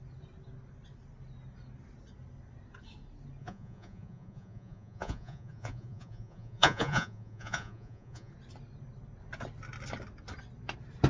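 Metal folding stepladder being handled and moved on a tiled floor: a few sharp clanks and knocks, the loudest clusters about halfway through and again near the end, over a low steady hum.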